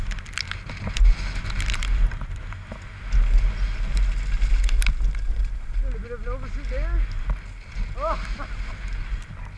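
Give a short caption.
A downhill mountain bike ridden fast down a wet dirt trail, heard from a helmet camera: a steady low wind rumble on the microphone, with tyre noise on the dirt and scattered rattles and clicks from the bike.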